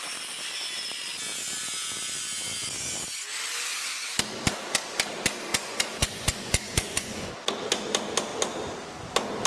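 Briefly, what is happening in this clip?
Hacksaw sawing through a copper pipe clamped in a bench vise, in even strokes.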